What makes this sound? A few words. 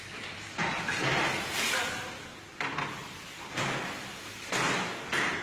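knocking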